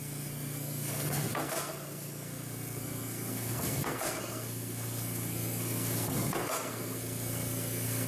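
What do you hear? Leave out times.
Mechanical power press stamping coil-fed strip steel in a die.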